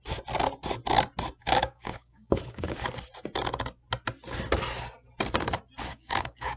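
Scissors cutting through the thin cardboard of a cereal box: a quick, irregular run of crisp snips and crackles of card, with a short pause about two seconds in.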